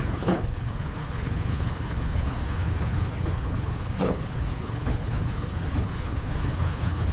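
Two sharp knocks, about four seconds apart, as window regulator parts are handled against the steel inner panel of a pickup's door, over a steady low hum.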